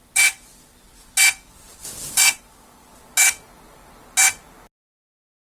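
DJI Mini SE's Find My Drone locator alarm: a short beep about once a second, five in a row, stopping about five seconds in. It is the signal used to track down a crashed or lost drone.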